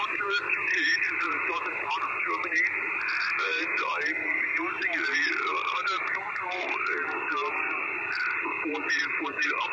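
A distant amateur station's voice received in upper sideband over the QO-100 satellite, played through the ICOM IC-705's speaker: narrow, radio-filtered speech over a steady hiss.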